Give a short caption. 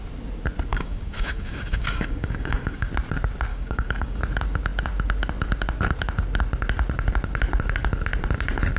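Long fingernails scratching and scraping an empty cardboard toilet-paper tube held close to the microphone.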